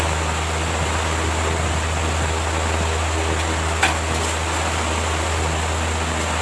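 A steady low machine hum, like an electric fan or motor, with one sharp click a little over three and a half seconds in.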